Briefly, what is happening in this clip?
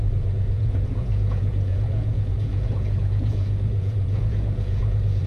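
Outboard motor idling with a steady low hum.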